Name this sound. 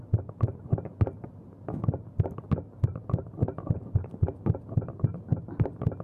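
mortar and pestle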